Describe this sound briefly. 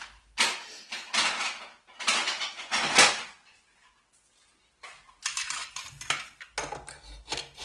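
Plastic clicks and rattles of a cassette tape being handled and loaded into a Forest portable cassette radio, with its cassette door being shut.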